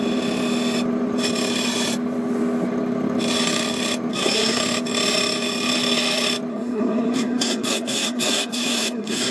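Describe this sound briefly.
Wood lathe running with a steady motor hum. A hand-held turning chisel scrapes and cuts grooves into the spinning wooden cylinder, and the scraping comes and goes as the tool is pressed in and eased off.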